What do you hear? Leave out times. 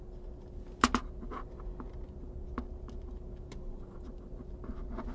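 Scattered light clicks and taps of a small screwdriver and the plastic case of a Casio fx-9750GIII graphing calculator being worked on and opened up.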